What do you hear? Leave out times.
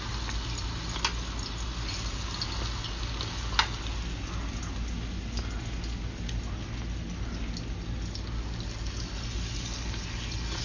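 Floured pork chops frying in hot olive oil in a pan.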